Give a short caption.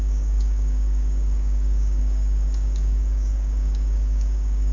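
Steady electrical hum with a constant high-pitched whine, the recording's background noise, with a few faint clicks.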